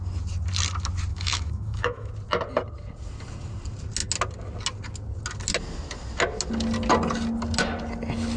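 Socket ratchet on a long extension loosening oil pan bolts from underneath, with irregular metallic clicks and knocks, some in quick runs of ratcheting.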